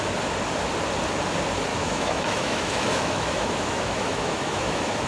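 Mountain stream rushing steadily over rocks: a constant, even wash of water noise.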